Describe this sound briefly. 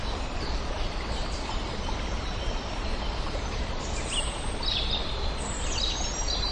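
Birds chirping and singing in scattered clusters over a steady background hiss.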